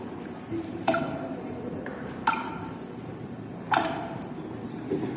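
Four sharp strikes, each with a brief ring, evenly spaced about one and a half seconds apart, over faint room noise.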